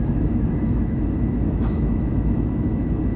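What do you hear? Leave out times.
Steady cabin noise of an Airbus A320 in flight on approach: the jet engines and the rush of air over the fuselage, heard from a window seat beside the wing, deep and even, with a faint steady high whine above it.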